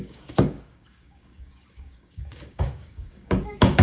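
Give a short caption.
Small hammer tapping nails into a thin wooden kit board. A few scattered taps come first.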